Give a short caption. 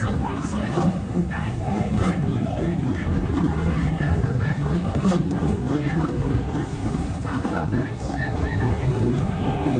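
Freestyle jet ski engine revving up and down, its pitch rising and falling as the ski is thrown through flips and spins, with water spray. Spectators' voices chatter close by.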